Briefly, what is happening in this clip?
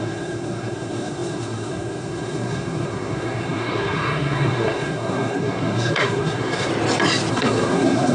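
Cloth pad rubbing a liquid wood finish into a solid-wood shelf board.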